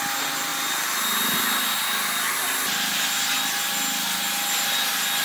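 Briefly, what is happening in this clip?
Electric woodworking power tools running steadily on wood.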